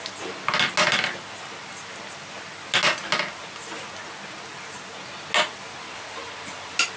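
A wooden spatula knocking and clinking against a white ceramic serving dish and the rim of a steel pot while food is dished up: four short, sharp clinks a second or two apart, the one a little past halfway the loudest.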